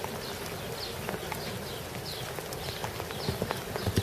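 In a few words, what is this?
horse hooves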